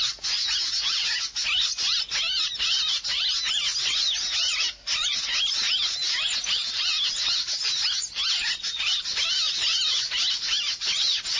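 Bird-catcher's lure call (suara pikat): a loud, dense chorus of rapid high chirps and squeaks from many small birds, played without a break to draw wild birds onto the bird-lime twigs.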